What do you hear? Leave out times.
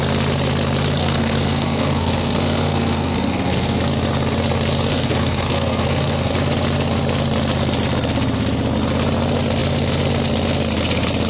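Engines idling steadily, a low even drone.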